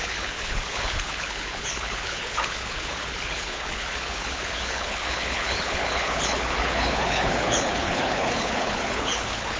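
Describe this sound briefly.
Outdoor creekside ambience.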